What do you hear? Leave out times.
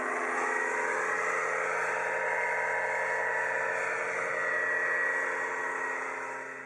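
Powered paraglider's engine and propeller running in flight overhead.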